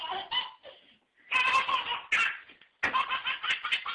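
A baby laughing hard in bursts of rapid giggles. There are short pauses about a second in and just before three seconds, then a long unbroken run of giggles.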